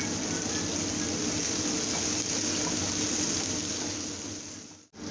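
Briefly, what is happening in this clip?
Chopped onions sizzling steadily in hot oil in a frying pan as they fry toward brown, stirred with a wooden spatula, over a steady low hum.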